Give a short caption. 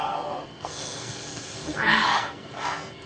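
Noodles being slurped off a fork, with sniffling, hissing breaths from eating very spicy food: four short bursts.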